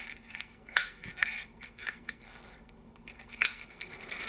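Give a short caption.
A Zippo lighter being worked out of a snug new leather belt pouch by hand: leather rubbing and scraping, with a few sharp clicks of the metal lighter case against the pouch. The pouch is still stiff and not yet broken in, which makes the lighter hard to get out.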